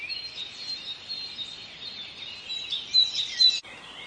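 Small birds chirping and trilling over a steady outdoor hiss, with the brightest calls about three seconds in.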